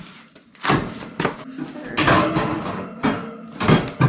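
White foam packing sheets being pulled from a cardboard box and set down on a wooden tabletop: a run of rustling, scraping handling noises with a few soft knocks, the loudest a little past three and a half seconds in.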